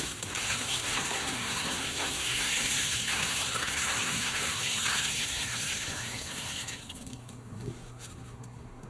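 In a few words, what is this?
liquid pouring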